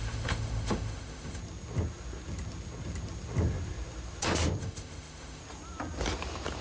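Scattered light taps and clicks with one loud wooden knock about four and a half seconds in, from work on a greenhouse door: cedar door stops being nailed in with finish nails and the door being shut against them.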